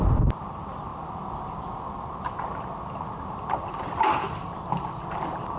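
Handling noises from a plastic bucket being picked up: a few light knocks and clicks, and one louder creaking clatter about four seconds in, over a steady background hum. At the start a low rumble cuts off with a sharp click half a second in.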